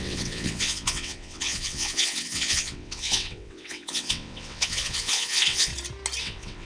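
A metal spoon stirring a thin liquid seasoning sauce in a stainless steel bowl. The spoon scrapes and clinks against the bowl's sides in quick repeated strokes.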